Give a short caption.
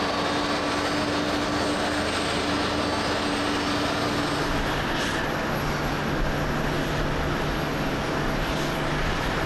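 Jet engines of a Japan Airlines Boeing 787-9 climbing out after takeoff.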